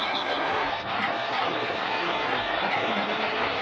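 A stadium crowd cheering after a touchdown, heard through a TV broadcast, steady and loud, with faint voices mixed in.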